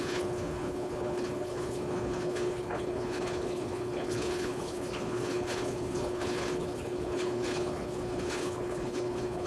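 Water pouring steadily from a plastic pitcher into a cold brew coffee maker onto the ground coffee, with a short knock near the end.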